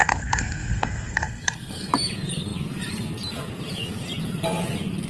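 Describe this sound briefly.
Metal spoon clinking against ceramic bowls as chicken pieces are stirred into a spice marinade.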